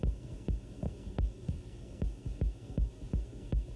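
Stylus tip tapping on a tablet's glass screen while handwriting, about ten short sharp clicks at an uneven pace.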